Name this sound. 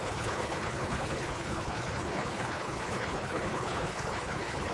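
rain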